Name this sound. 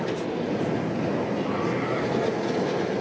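roller coaster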